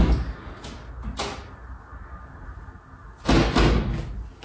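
Wooden kitchen cabinet door being opened and shut while a plastic food container is taken out: a few sharp knocks and clatters, the loudest pair about three and a half seconds in.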